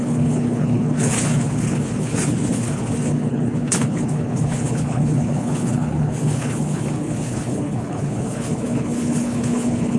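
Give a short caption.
Steady electrical hum of refrigerated produce display cases, with a low tone that drops out and comes back a few times, and a few light handling clicks.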